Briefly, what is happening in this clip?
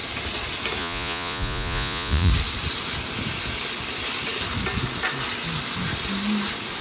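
Shrimp and sliced red peppers sizzling in an enamelled pan while a spatula stirs them.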